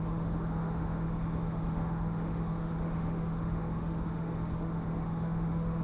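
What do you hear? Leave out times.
TVR V8S's V8 engine running at a steady cruise with tyre and road noise, heard from inside the car: an even drone that holds one pitch, with no revving or gear changes.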